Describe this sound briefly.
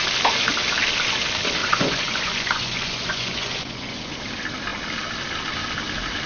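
Seasoned snapper sizzling loudly as it fries in hot oil in a frying pan, with scattered small pops.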